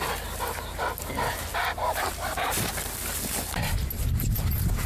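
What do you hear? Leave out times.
Dog panting during bite-sleeve protection training.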